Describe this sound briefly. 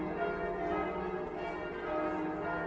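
Several church bells ringing, struck one after another, their tones overlapping as they ring on.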